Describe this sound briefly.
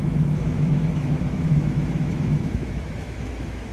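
Canal tour boat's engine running with a low rumble.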